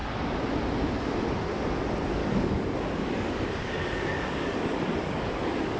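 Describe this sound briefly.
Wind rushing over a handheld GoPro's microphone as the bicycle rolls along, mixed with sea surf washing below.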